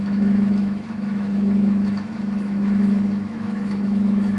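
Boxford lathe running during internal screwcutting: a steady hum from the motor and drive that swells and fades about every second and a quarter.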